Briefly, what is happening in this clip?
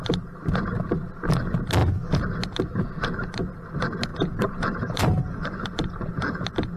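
Water rushing and splashing around a va'a outrigger canoe under hard paddle strokes, with a strong headwind buffeting the boat-mounted microphone in a heavy low rumble.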